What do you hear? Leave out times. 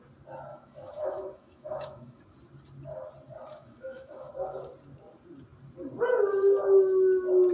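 Several dogs barking in shelter kennels: a steady run of short yaps under sharp, loud barks.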